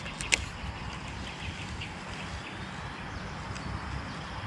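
A single sharp click about half a second in from a Shimano Calcutta Conquest 51 DC baitcasting reel, its handle turned to engage the spool after a cast, then a low steady outdoor background with faint ticks.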